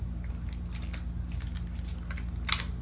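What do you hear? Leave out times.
Wet squishing and crackling of lather as hands work a bar of Tone cocoa butter soap and its foam, with scattered soft clicks and pops and a steady low hum underneath.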